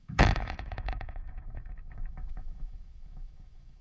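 A loud bang about half a second in as a tennis ball strikes the chain-link court fence close by, followed by rapid metallic rattling of the fence that dies away over about two seconds.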